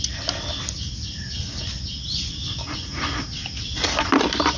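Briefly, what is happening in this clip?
Digging in wet sand with a wooden stick and bare hands: a few short scrapes and knocks.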